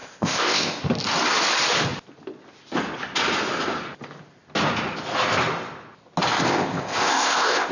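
Plastic storage totes being slid and scraped across steel wire-mesh shelves and set down, several times, each slide lasting a second or two.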